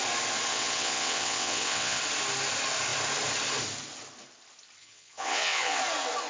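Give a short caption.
Electric motor driving a 53mm jet-drive impeller at high throttle in a bathtub.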